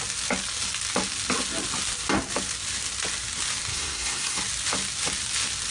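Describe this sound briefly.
Wooden spatula breaking up and stirring cooked rice with chopped red sausage, onion and green pepper in a hot frying pan, with sharp irregular knocks of the spatula against the pan.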